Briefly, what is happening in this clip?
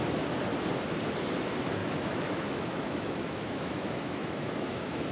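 Sea surf breaking and foam washing over the shore: a steady rush of water that swells and eases slowly as the waves come in.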